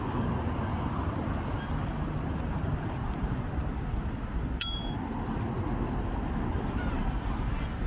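Steady low rumble of riding along on a bicycle, with a single short bicycle-bell ding about five seconds in.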